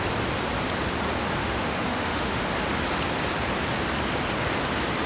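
Steady rushing of flowing floodwater, an even hiss without distinct events.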